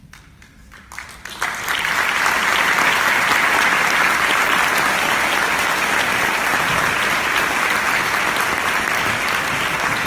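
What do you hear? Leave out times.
Audience applauding: a few scattered claps.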